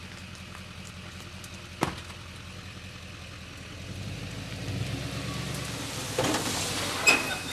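A huge silver maple log scrapes as it slides off the raised bed of a dump trailer, ending in a heavy sharp thud about seven seconds in. A steady motor hum runs underneath and grows louder partway through.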